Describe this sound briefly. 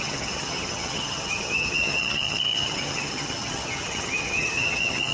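Wild ambience: a steady high insect drone.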